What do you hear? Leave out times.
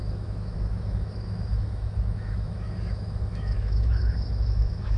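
Outdoor riverside ambience: wind rumbling on the microphone.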